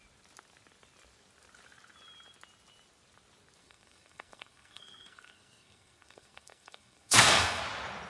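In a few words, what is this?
gunshot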